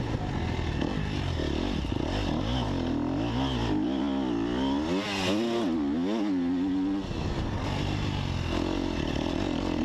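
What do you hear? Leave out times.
Motocross bike engine running hard through a lap, its pitch rising and falling again and again as the rider opens and closes the throttle.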